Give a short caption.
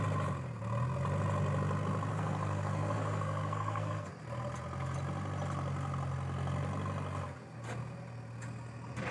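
JCB 3DX backhoe loader's diesel engine running under load as it scoops and lifts soil with its front bucket.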